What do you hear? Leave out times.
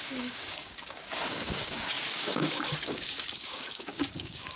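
A load of water splashing down over a seated person and onto wet tarmac.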